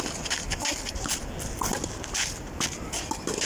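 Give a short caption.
Irregular sharp pops of tennis balls on rackets and clay, with shoes scuffing on the clay court.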